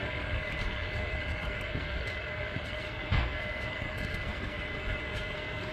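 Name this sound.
machine hum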